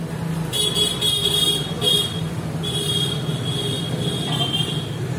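Vehicle horns honking in busy street traffic: several short honks about half a second in, then a longer honk from about two and a half seconds in, over a steady low rumble of engines.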